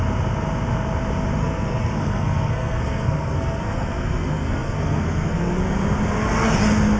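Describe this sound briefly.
Motorcycle engine running under way with steady wind noise on the microphone.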